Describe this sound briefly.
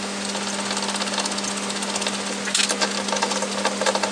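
Metal parts of a drill spindle assembly clicking and clinking as they are handled and fitted together on a workbench.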